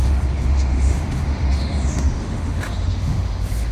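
Outdoor background sound: a steady low rumble that eases a little after about two seconds, with a few faint high chirps and one short falling whistle.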